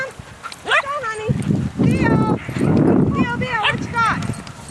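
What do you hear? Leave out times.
A group of puppies yipping, yelping and barking over one another in rough play-biting.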